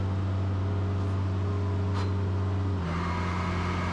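Large engine running at a steady pitch. About three seconds in, its tone drops slightly and a higher whine joins it.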